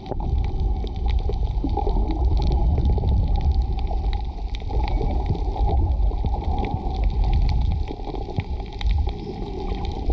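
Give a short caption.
Muffled underwater water noise picked up by a submerged camera on a coral reef: a steady gurgling rush with many scattered small clicks and crackles.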